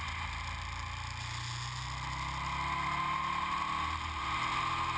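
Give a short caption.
2000 Aprilia RSV 1000 V-twin motorcycle engine through Arrow aftermarket silencers, heard from on the bike while riding. The engine note rises and falls several times as the rider opens and closes the throttle through the bends.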